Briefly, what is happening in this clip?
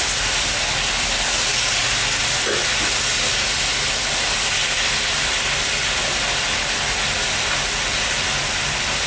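Turmeric-seasoned tofu frying in hot oil: a steady sizzle, broken by a few short knocks.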